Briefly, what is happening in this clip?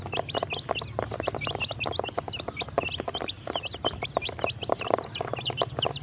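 A brood of about a dozen baby chicks peeping constantly, many short high chirps overlapping without a break.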